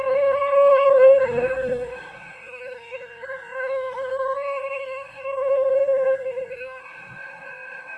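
The 64 mm electric ducted fan of a Hobbyking Sonic 64 RC jet whines in flight. It is one steady high tone that swells and drops slightly in pitch as the jet passes, first about a second in and again around six seconds in.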